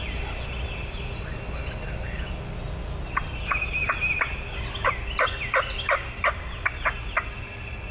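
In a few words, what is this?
turkey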